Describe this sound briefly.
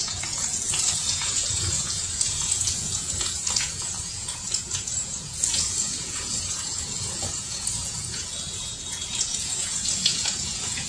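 Batter-coated chicken strips deep-frying in hot oil in a kadhai: a steady sizzling hiss dotted with constant small crackles and pops.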